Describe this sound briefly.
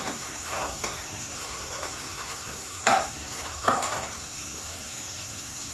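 A metal ladle stirring a hot, steaming sauce in an aluminium pot, scraping and knocking against the pot's side now and then over a steady sizzling hiss.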